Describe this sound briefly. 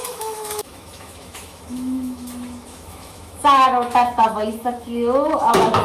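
Eggs sizzling on a flat iron pan.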